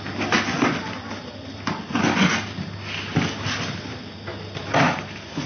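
A utility knife slicing through packing tape and cardboard, with the box's cardboard flaps scraping as they are pulled open: a run of separate sharp scrapes and rips.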